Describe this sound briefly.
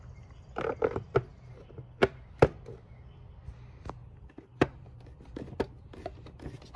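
Plastic under-hood fuse box cover being fitted back onto the box, with many separate clicks, knocks and short plastic rattles as it is pushed and snapped into place.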